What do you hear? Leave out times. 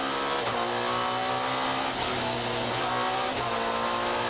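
Fiat 131 rally car's engine heard from inside the cabin at stage pace, revving up and dropping back again and again as gears are changed.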